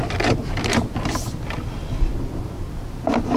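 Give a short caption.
Irregular clicks, knocks and rustling from a drain inspection camera's push cable being fed into and pulled back out of a kitchen sink waste line.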